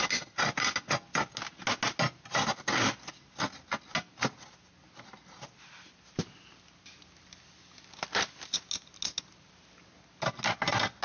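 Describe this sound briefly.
Small metal parts clicking, rattling and scraping as a thermocouple and its mounting block are fitted to the sheet-metal plate on a kiln's stainless steel jacket.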